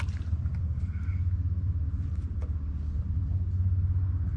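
Wind buffeting the camera's microphone as a steady low rumble, with one sharp click just after the start.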